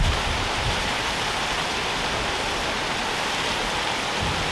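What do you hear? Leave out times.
Steady rush of water running and splashing through the Great Laxey Wheel, an even noise with no pitch or rhythm.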